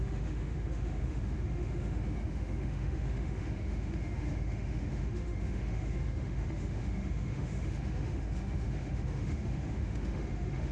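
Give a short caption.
GE U20 diesel-electric locomotive running along the line, heard from inside the cab: a steady engine drone with the rumble of the wheels on the rails.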